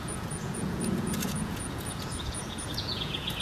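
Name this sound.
bird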